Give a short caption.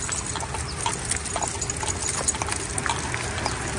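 Paws and claws of a large pack of leashed dogs pattering and clicking on asphalt as they walk, a quick irregular stream of small clicks over a steady low rumble.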